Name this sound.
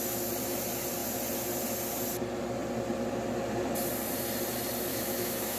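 airbrush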